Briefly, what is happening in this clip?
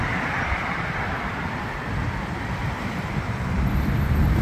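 Steady city road traffic: car engines running and tyre noise on the road.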